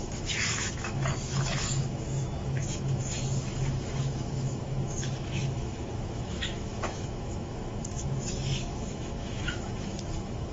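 Pages of a thick coil-bound paper planner being flipped and turned by hand: a run of soft papery swishes and rustles, the busiest about a second or two in.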